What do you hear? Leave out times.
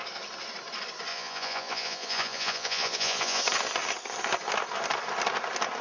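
Gauge 1 live-steam model locomotives running, with steam hissing and a dense clicking and rattling of wheels and wagons on the track.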